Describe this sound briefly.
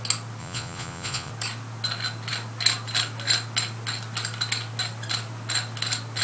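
Barrel being screwed by hand into the threads of a 2011 Proto Rail paintball marker.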